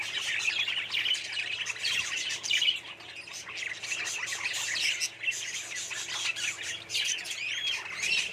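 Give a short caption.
A flock of budgerigars chattering: many short chirps and warbles overlapping without a break.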